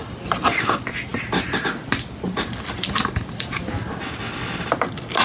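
Hands handling trading cards in plastic holders: faint scattered rustles and light clicks, then one sharp plastic click near the end as a graded card slab is set on a wooden display stand.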